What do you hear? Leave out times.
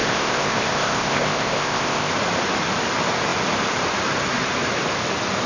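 A forest stream rushing, a steady even wash of water noise.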